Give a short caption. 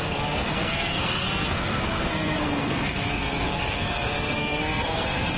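ROK GP 125cc two-stroke kart engine at racing speed, heard from on board: its pitch climbs on the straights and drops sharply as the driver lifts and brakes for corners, several times over.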